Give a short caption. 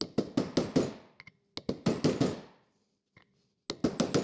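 Ball-pein hammer peening over the centre of a Maserati V8 sprung engine mount, metal on metal: several short bursts of blows.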